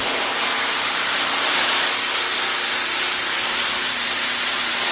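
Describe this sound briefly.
Pressure washer blasting a steady, hissing jet of water onto a scalded hog carcass, stripping the last hair and the outer layer of skin.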